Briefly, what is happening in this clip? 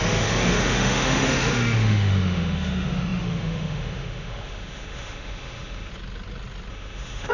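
Nissan Patrol Y61's ZD30 3.0-litre four-cylinder turbo-diesel engine working under load, revving up and falling back again and again as the truck climbs over rough ground.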